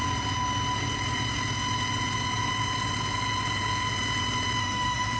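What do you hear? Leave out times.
Scattered knocks and clatter as a loaded dump truck tips over backwards.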